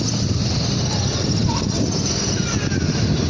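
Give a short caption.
Wind buffeting the microphone: a steady, loud low rumble with hiss over it.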